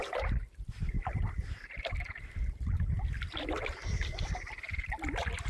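Water splashing and lapping in uneven strokes close to the microphone as a Siberian husky swims, with wind rumbling on the microphone.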